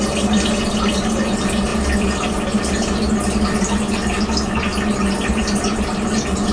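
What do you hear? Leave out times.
A person urinating into a toilet bowl.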